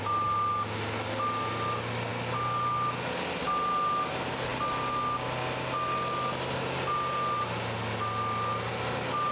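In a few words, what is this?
backup alarm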